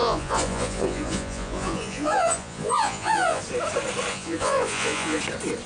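Young puppies whining and yelping: a handful of short, high calls, each falling in pitch.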